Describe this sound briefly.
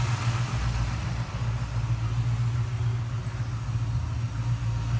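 A 347 stroker small-block Ford Windsor V8 with FAST EZ-EFI fuel injection idling steadily.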